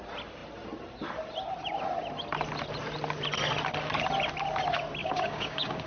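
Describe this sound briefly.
A group of ducklings peeping, many short high calls.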